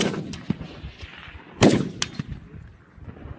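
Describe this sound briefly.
Rifle shots at an open-air firing range.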